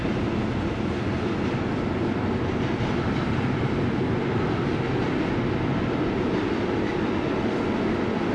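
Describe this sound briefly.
Freight train of intermodal wagons carrying road trailers rolling past close by, a steady rumble of wheels on rails.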